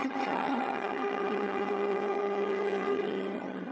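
A horn blown in a steady, held tone for about three seconds over crowd noise in a hall, fading near the end.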